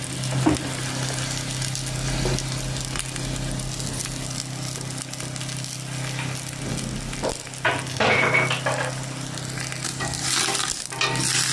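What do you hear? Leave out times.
Sliced onions frying in olive oil in a stainless steel pot: a steady sizzle with scattered pops, the freshly added onions starting to soften.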